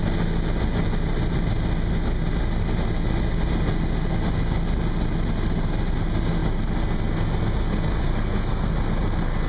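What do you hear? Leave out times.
Helicopter engine and rotor running at steady cruise: a constant low drone, heard from inside the cabin.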